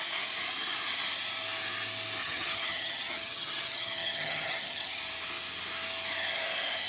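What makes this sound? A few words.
vacuum cleaner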